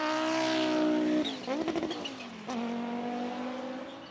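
Audi 90 IMSA GTO race car's turbocharged five-cylinder engine accelerating hard, its note rising. About one and a half seconds in it lifts off the throttle with a choppy, crackling stutter and a sharp bang, then pulls on with a steady note that fades as the car moves away.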